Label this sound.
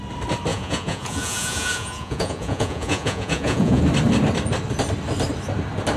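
train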